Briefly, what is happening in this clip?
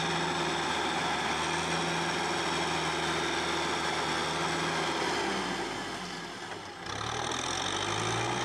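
Kubota M6040SU tractor's diesel engine running steadily under load in deep mud.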